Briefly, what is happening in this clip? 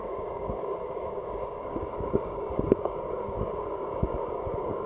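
Muffled underwater ambience picked up through a camera's waterproof housing: a steady dull hiss with scattered soft low thumps.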